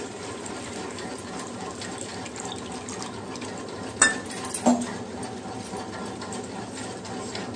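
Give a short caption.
Fish curry cooking in a steel pot on a gas stove, a steady low hiss, as tamarind water is added.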